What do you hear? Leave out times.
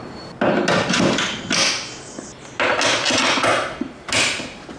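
Pressure washer gun and wand quick-disconnect couplers being snapped onto the fittings under a wall-mounted shelf.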